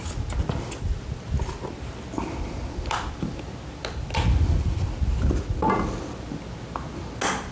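Handling noise from an angle grinder fitted with a plastic dust-extraction cutting guard and hose while it is being positioned, not yet running: scattered sharp clicks and knocks over a low rumble, four of them standing out.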